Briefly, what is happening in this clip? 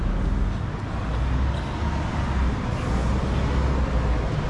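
Busy city-street traffic: cars and buses passing on a wide avenue, a steady low rumble of engines and tyres.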